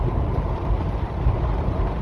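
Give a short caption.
Steady low rumble of a car being driven through heavy rain, heard from inside the cabin: engine and wet-road noise.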